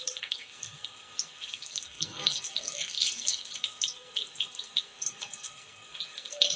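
Samosas deep-frying in hot oil in a wok: a steady sizzle with many small pops and crackles.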